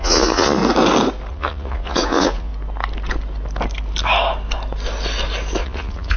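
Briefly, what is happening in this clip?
A person slurping and chewing spicy instant noodles and glazed eel.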